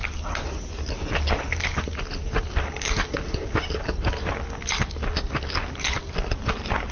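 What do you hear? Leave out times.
Close-miked eating: chewing and sucking in a mouthful of stir-fried noodles, with many small, irregular wet mouth clicks.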